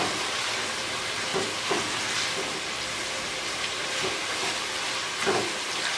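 Chicken with onion, tomato, ginger-garlic paste and green chillies sizzling steadily in oil in a nonstick karahi while being stirred, with a few short scrapes of the spatula against the pan.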